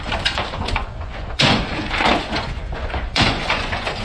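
Demolition knocks and clatter as metal ceiling rods and lath are pulled and pried loose: two sharp knocks, the first about one and a half seconds in and the second nearly two seconds later, with lighter rattling between.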